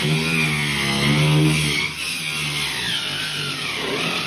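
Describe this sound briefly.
Electric angle grinder fitted with a cutting blade, sawing through a plywood sheet; the motor's whine wavers in pitch as the blade loads and frees in the cut.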